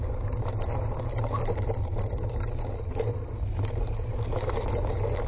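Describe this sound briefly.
Steady low rumble and rattle of a vehicle travelling over a rough gravel track at about 20 km/h, heard from a camera mounted on it, with small crackles from the stones underneath.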